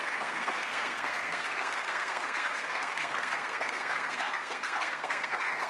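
A small group of people applauding steadily.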